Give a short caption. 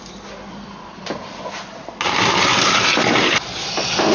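Crinkling, rustling handling noise, in two stretches.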